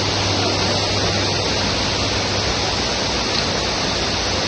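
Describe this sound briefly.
Heavy rain falling, a loud steady hiss with a low rumble underneath.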